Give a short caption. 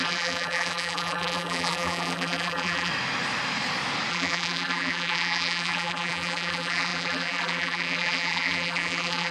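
Eurofighter Typhoon jet fighters taxiing, their twin turbofan engines running steadily at taxi power with a continuous loud jet noise.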